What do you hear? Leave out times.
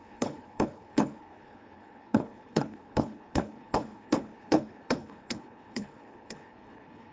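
Hammer tapping a steel anchor bolt into a brick wall to set it.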